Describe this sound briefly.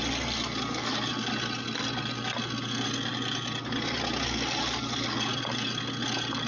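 Drill press motor running steadily while its bit drills holes into small wooden blocks.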